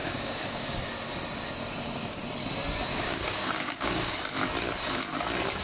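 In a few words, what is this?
hand mixer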